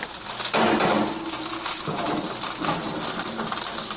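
A sharp metal clank of cookware being handled about a second in, with a low ring that fades over a couple of seconds, over faint sizzling of food cooking on the stove.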